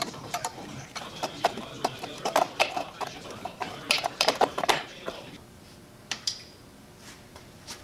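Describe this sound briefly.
Light metal clinks and clanks of rear drum-brake hardware being fitted by hand: brake shoes, springs and a tool knocking against the steel backing plate.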